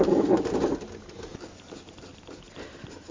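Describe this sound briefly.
Plastic front panel of a CyberPower VALUE2200ELCD UPS being pressed and clipped onto its case by hand: scattered knocks and clicks.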